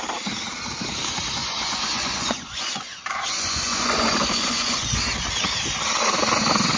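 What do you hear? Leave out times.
Handheld drill with a paddle mixer running in a plastic bucket, stirring wet concrete.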